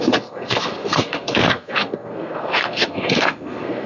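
Cardboard box being handled and opened by hand: irregular rustling, scraping and crackling of the flaps and packaging, the loudest a longer scrape about one and a half seconds in.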